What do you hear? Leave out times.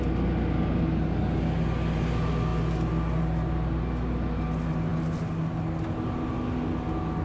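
Claas Lexion 670 combine harvester's diesel engine running steadily, heard from inside the cab.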